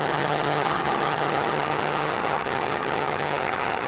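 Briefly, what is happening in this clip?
Boeing 737-400's CFM56 jet engines running at low thrust as the airliner taxis.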